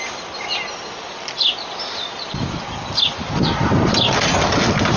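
Small birds chirping in short, high calls. From about halfway, a rustling handling noise with a few sharp clicks, as of a paper booklet being handled.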